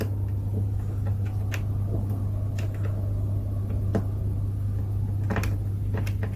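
Low steady hum of a model railway transformer, with scattered light clicks and taps over it.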